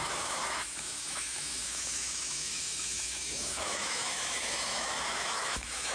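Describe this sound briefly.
Upholstery extraction tool drawn across a fabric sofa, its suction making a loud hissing rush that swells and drops with each pass, over the steady low hum of the extractor machine.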